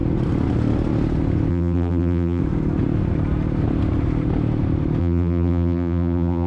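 Dirt bike engine running steadily at road speed, heard from on the bike itself, with no clear revving or gear changes.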